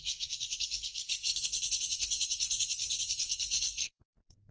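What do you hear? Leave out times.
Insect buzzing in a fast, even, continuous pulsing trill, high-pitched and loud.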